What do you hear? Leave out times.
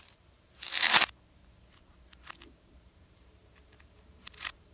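Dried, hardened clay macarons being cracked and peeled apart by hand: repeated bursts of crackling and tearing, with a few sharp snaps, separated by short pauses.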